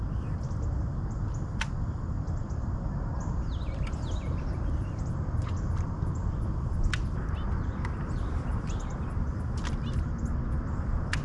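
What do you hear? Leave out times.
Birds calling over a steady low rumble.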